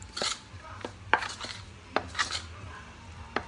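Metal fork clicking and scraping against a bowl while a damp tuna and flour batter is stirred and worked by hand. There are irregular sharp clicks and a few short rustling bursts.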